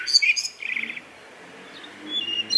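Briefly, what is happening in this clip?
Songbirds singing in short phrases of quick, high chirps and trills, with pauses between phrases.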